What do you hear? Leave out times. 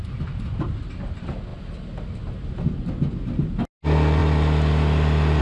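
Boat trailer rumbling and rattling as it rolls down the launch ramp, with scattered clicks. After a sudden cut, a Honda four-stroke outboard motor runs loud and steady at cruising speed, pushing the loaded jon boat across the lake.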